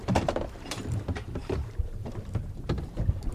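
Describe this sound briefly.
Wind on the microphone and water against a small fibreglass fishing boat, with scattered knocks from on board.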